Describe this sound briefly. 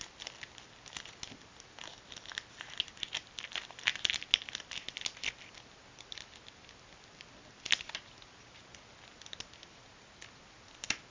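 Mamba fruit chew wrappers being unwrapped by hand.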